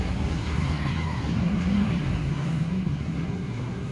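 A steady low rumble, like a running motor.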